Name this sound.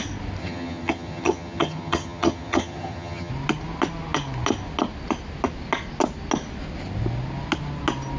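axe chopping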